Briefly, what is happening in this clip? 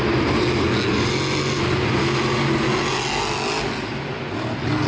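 Monster truck supercharged V8 engine running hard and revving, its pitch rising and falling.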